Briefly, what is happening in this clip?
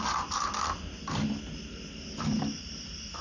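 Insects chirping steadily in the background, with many scattered sharp clicks and taps throughout and a few louder scuffs.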